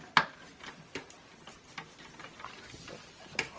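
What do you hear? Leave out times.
Irregular small clicks, taps and rustling of power-supply cables and plastic connectors being handled by gloved hands inside a desktop computer's metal case.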